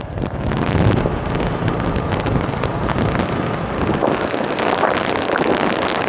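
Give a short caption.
Wind rushing and buffeting over the camera microphone on a moving motorcycle, with road noise underneath.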